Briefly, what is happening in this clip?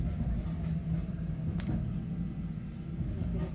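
Steady low rumble of a narrow-gauge electric railcar running along the line, heard from inside the car, with occasional clicks and knocks from the running gear.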